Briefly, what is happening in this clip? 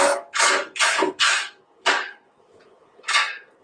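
Ratchet wrench with a 13 mm socket tightening hex bolts on a steel trolley frame.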